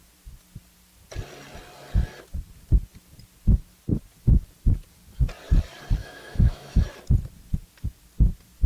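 A milling machine drilling holes in a metal fly cutter body: the spindle runs in short spells of about a second, three times, with a steady whine. Under it is a regular low thumping of two to three beats a second.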